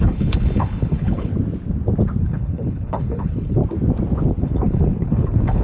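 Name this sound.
wind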